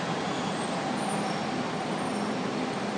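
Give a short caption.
Steady city street traffic noise: an even din of road vehicles with a faint steady hum underneath.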